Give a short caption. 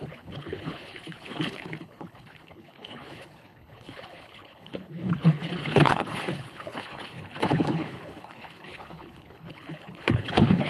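Water splashing in irregular surges as a large hooked fish thrashes at the side of a small wooden boat, with sharp knocks and thuds mixed in, and wind on the microphone.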